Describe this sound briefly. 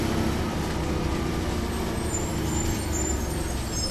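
Cummins C8.3 diesel engine of a 1995 Nova Bus RTS transit bus, heard from the back seats, pulling away under power.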